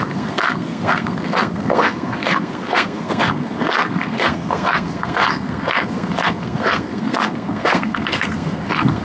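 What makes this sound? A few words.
footsteps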